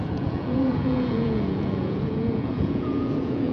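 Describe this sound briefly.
Steady outdoor city rumble of engine noise, with a low hum that wavers slightly in pitch.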